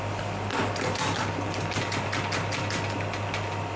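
Two light knocks about a second in, then faint scattered small clicks and ticks, over a steady low hum.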